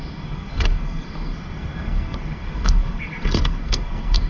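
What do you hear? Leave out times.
Irregular sharp clicks and knocks, about fifteen of them, over a fluctuating low rumble.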